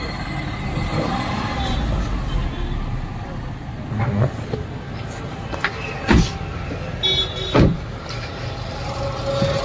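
Tata Tiago's 1.2-litre three-cylinder petrol engine idling quietly and steadily, freshly serviced with new oil. Two sharp knocks stand out over it, about six seconds in and again a second and a half later.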